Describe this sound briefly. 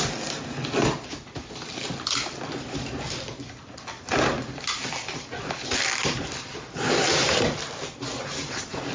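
Packing tape on a cardboard shipping box being slit with a blade and torn, in a series of irregular scratchy rips and sharp knocks.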